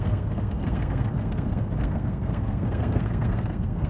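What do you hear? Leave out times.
A vehicle driving on an unpaved gravel road, heard from inside the cab: a steady engine and tyre rumble with frequent small knocks and rattles from the rough surface.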